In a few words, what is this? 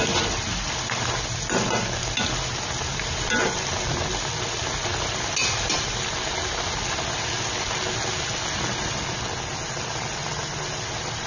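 frying pan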